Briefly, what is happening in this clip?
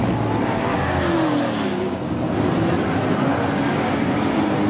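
Several speedway super saloons racing together, their V8 engines running at high revs without a break. The engine notes overlap and rise and fall in pitch as the cars go past and round the oval.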